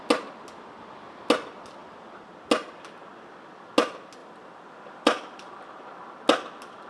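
Tiberius T9 CO2 paintball pistol firing seven single shots at an even pace, about one every second and a quarter, each sharp pop followed by a faint click. It is running on a chilled, nearly spent CO2 cartridge that is expected to give out soon.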